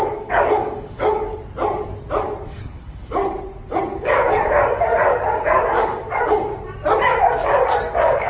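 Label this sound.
dog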